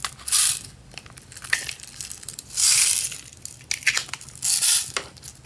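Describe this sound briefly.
Light scattered clicks and taps of small plastic items being handled.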